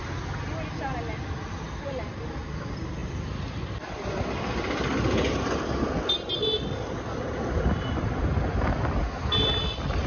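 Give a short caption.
Road traffic heard while riding a scooter.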